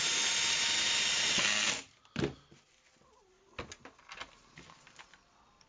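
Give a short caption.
Cordless drill-driver running steadily in two runs, driving metal screws into the top of the handle.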